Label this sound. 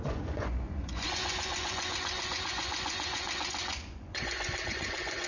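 grease gun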